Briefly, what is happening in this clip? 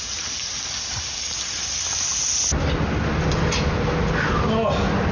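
A lawn sprinkler head shooting a jet of water, a steady high hiss that starts and stops abruptly; outdoor background with a brief voice before and after it.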